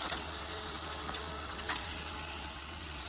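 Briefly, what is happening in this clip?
Tata Hitachi tracked excavator's diesel engine running steadily while it digs and lifts soil.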